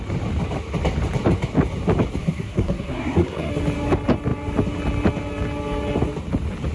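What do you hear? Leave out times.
Passenger train running, heard from aboard beside an open window or door: a steady rumble and wind with the clack of wheels over rail joints.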